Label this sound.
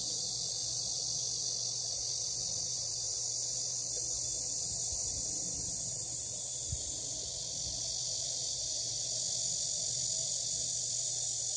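insects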